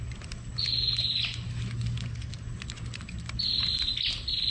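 Short, high, buzzy animal calls, each about half a second long: one about a second in, then two close together near the end. Faint scattered ticks and a low steady hum lie underneath.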